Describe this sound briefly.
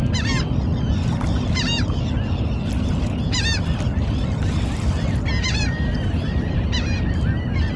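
Birds calling.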